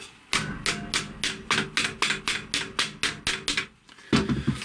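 Wooden mallet striking a bent sheet-metal tray, about a dozen quick blows at roughly four a second with a faint metallic ring, setting the folded edge. A duller thud follows near the end.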